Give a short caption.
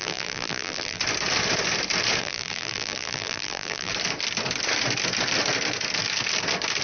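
Hail and heavy rain pelting a car's roof and windshield, heard from inside the cabin as a dense, steady patter of countless small hits.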